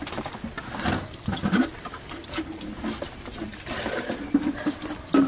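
Goats bleating several times, with the loudest bleat near the end.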